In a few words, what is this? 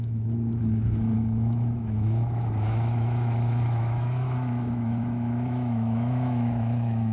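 car engine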